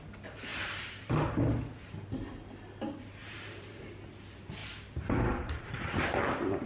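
Cleaning at a stainless steel kitchen sink: a spray cleaner squirted into the basin, among several sharp knocks and clatters of bottles and items being handled, the loudest about five and six seconds in. A paper towel is handled near the end.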